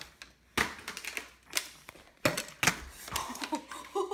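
Plastic water bottle being flipped and knocking down onto a hard floor: a series of sharp knocks and clatters, the loudest at the very start and about two and a half seconds in.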